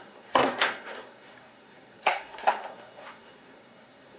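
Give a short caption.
Handling noise of a rifle scope being turned over in the hands: about eight irregular clicks and knocks.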